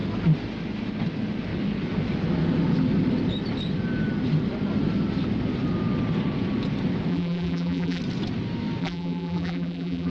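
Steady rushing whirr of a computer room's magnetic tape drive and machinery, with a faint whine that slowly falls in pitch.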